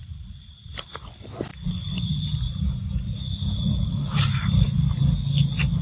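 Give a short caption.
Forest-floor ambience.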